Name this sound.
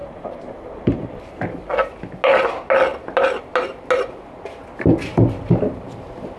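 kitchen utensils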